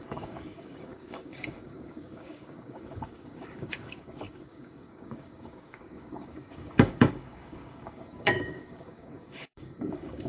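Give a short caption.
Pot of soup bubbling at a steady boil, with continuous small pops and crackles.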